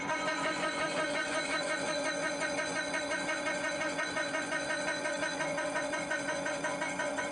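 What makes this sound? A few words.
milling machine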